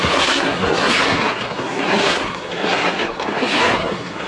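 Waders pushing through a shallow, fast river current: repeated swishing surges of water, roughly once a second, over the steady rush of the stream.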